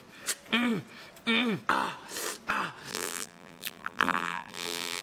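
A man's short strained vocal sounds, grunts and coughs that rise and fall in pitch about once a second, with sharp breathy gasps between them: his reaction to eating a very sour lime smothered in chamoy and chili-salt.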